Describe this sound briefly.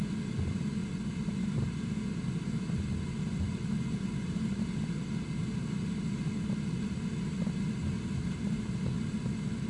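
Steady, deep roar of a waterfall and whitewater rapids rushing over rocks, loud and unbroken.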